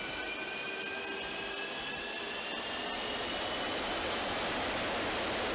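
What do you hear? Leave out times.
X-47B's Pratt & Whitney F100-PW-220U turbofan jet engine spooling up on a ground run: a rising whine, several tones climbing together over a growing rush of noise.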